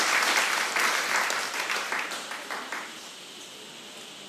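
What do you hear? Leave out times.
Audience applauding.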